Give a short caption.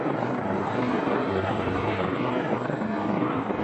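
A helicopter's turbine engine and rotor running steadily, a constant whine over a deep hum, without any rise or fall.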